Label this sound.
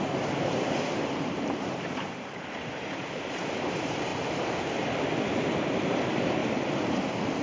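waves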